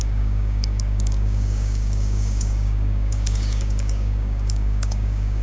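Scattered keystrokes on a computer keyboard, with one louder key tap near the end, over a steady low hum.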